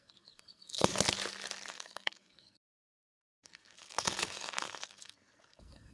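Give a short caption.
A car tyre rolling over and crushing raw potatoes: three separate bursts of cracking and crunching as the potatoes split and flatten under the tread.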